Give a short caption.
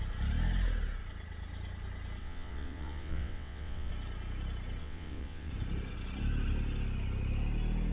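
Motorcycle engine running at low speed with a steady low rumble.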